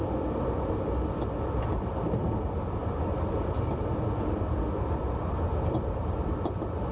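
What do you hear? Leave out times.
An Alstom Régiolis train running on the rails, heard from on board: a steady rumble of wheels and track, with a whining drive tone.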